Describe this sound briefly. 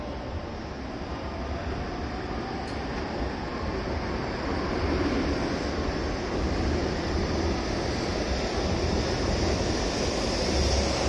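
N700S Shinkansen pulling out and accelerating past the platform.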